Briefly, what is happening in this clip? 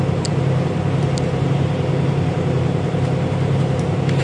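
A steady low machine hum, like a running motor or fan.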